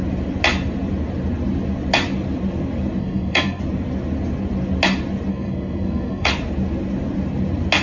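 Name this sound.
metronome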